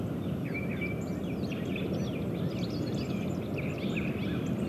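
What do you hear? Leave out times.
Wild birds chirping and calling, many short scattered notes throughout, over a steady low outdoor background rumble.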